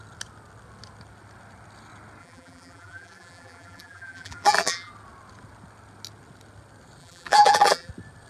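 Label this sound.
metal clinking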